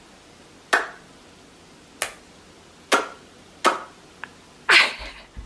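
A toddler's mouth pops and lip smacks, sharp single clicks about once a second, half a dozen in all, the loudest one about five seconds in.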